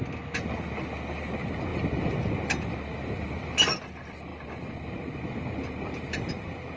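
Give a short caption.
JCB crawler excavator's diesel engine and hydraulics working, the hum shifting in pitch as the arm and bucket move under load. The bucket scrapes through loose gravel, with scattered sharp clanks and knocks of steel on stone.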